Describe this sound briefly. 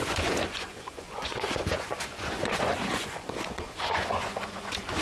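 Footsteps walking through snow at an uneven pace.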